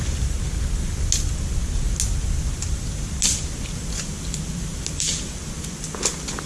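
Dry wood snapping and cracking as a fallen branch is worked by hand: a handful of sharp, irregular cracks over a low steady rumble.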